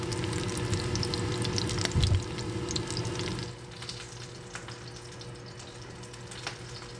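Squirrel pieces frying in oil in a shallow pan: a steady sizzle full of small crackles and pops, over a low steady hum. The sizzle drops to a quieter level about three and a half seconds in.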